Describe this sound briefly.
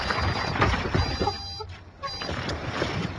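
A car's side window being smashed in.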